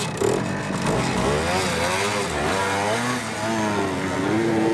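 Hercules K 125 BW military motorcycle's 125 cc two-stroke single accelerating away from a standing start, the engine note rising and dropping several times as it is revved through the gears.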